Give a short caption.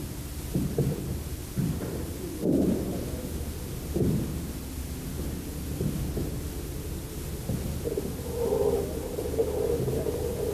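Low, muffled background rumble of a large indoor hall, with a few soft bumps.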